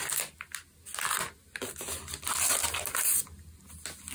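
Plastic-wrapped items and cardboard packaging crinkling and rustling as they are lifted out of a cardboard box, in several short bursts.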